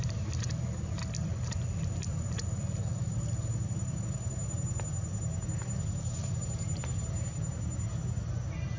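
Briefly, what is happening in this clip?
Insects shrilling steadily in one high, thin tone.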